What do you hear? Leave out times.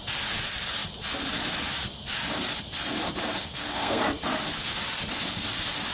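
Compressed-air spray gun spraying onto a steel trailer frame. The hiss starts and stops in a dozen or so short trigger bursts.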